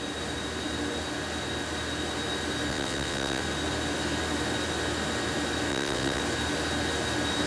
Sound effects > Other mechanisms, engines, machines
Vending Machines in Hotel
Droning buzz of vending machines in a hotel vending area. Recorded in Cleveland, Ohio.
buzz, hotel, machine, mechanical, motor, vending